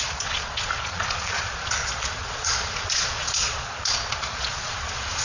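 Three-toed woodpecker flaking bark off a pine trunk with its bill while foraging for insects: irregular dry crackles and clicks, thickest and loudest in the middle.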